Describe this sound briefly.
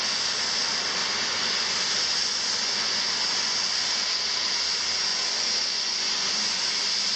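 Twin turboprop engines of a Dornier 228 running while it taxis and turns, a steady high whine over a propeller drone whose pitch pattern shifts as the aircraft swings round.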